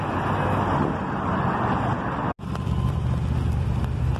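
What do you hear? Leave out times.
Street traffic.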